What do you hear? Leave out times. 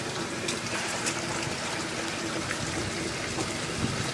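Steady splashing rush of running or poured liquid.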